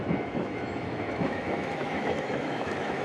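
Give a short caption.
Level-crossing warning bell ringing steadily at a Japanese tram crossing, with a Hankai Tramway streetcar approaching.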